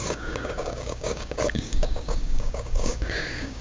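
Brown watercolor pencil scratching across cold-press cotton watercolor paper in short, irregular strokes.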